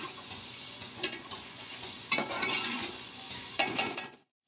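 A metal ladle stirring a sizzling tomato-onion masala in a metal pot, with a steady sizzle and several short scrapes of the ladle against the pot. The sound cuts out briefly near the end, then fades back in.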